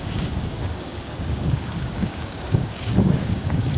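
Wind buffeting the microphone: a low rumble that swells in a couple of gusts.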